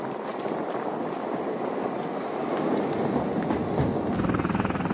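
MV-22 Osprey tiltrotor running on the flight line, its turboshaft engines and proprotors making a steady roar that grows louder and deeper with a rapid rotor beat about four seconds in.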